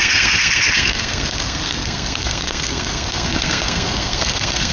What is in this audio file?
Soundscapes > Nature
Magpies in the Rain
Eurasian magpies calling in the rain recorded in a suburban setting. There are gusts of wind and, occasionally, these cause some wind noise across the mics. Recorded with a Zoom H1essential and Earsight microphones in ORTF arrangement.